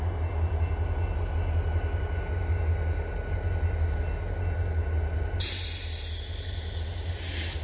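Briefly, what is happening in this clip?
Union Pacific diesel locomotives running at a road crossing: a deep, steady engine rumble.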